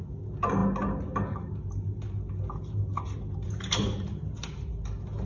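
Chrome metal parts of a Sloan flushometer valve clicking and knocking as the valve body is worked onto the toilet's flush tube by hand: a handful of separate sharp clicks, with a steady low hum underneath.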